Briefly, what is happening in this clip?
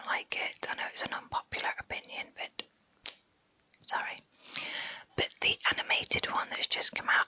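A woman whispering close into a small clip-on microphone, talking steadily with a few short pauses.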